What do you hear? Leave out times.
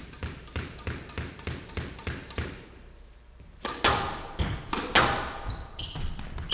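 Squash rally: the ball cracking off rackets and walls, mixed with short high squeaks of players' shoes on the court floor.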